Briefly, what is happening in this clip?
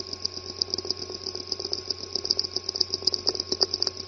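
Hard disk drive with a physically damaged disk assembly running abnormally: a steady buzzing hum and high whine with fast, irregular ticking over it, the kind of clicking and buzzing that signals damaged heads or platters.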